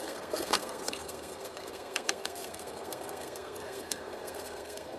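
A few sharp clicks and light clinks of a screwdriver and gloved hand working the plastic underbody cover's fasteners, over a faint steady hum.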